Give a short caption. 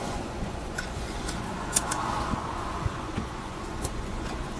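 Vehicle engine and road noise heard inside the cabin.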